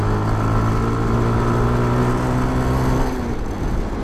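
Honda CB300R single-cylinder engine running at a steady cruise, with wind and road noise rushing over the helmet microphone. The steady engine note fades away about three seconds in, leaving mostly wind noise.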